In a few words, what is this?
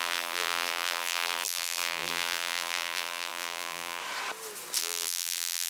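plastic rustling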